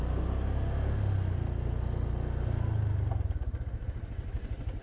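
Honda motor scooter's engine running as it is ridden, then dropping to a low, even putter about three seconds in as the scooter slows.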